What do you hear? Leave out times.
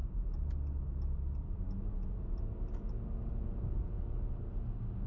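Car driving on a highway: a steady low rumble of tyre and engine noise.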